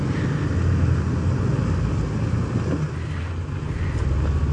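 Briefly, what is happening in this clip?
Jeep Wrangler TJ Rubicon's 4.0-litre straight-six engine running at low revs under heavy load as the Jeep crawls up a steep boulder, its note rising and easing as the throttle is worked.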